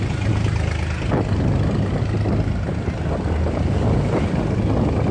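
Boat engines running steadily with a low drone as barges and a coconut boat pass close by.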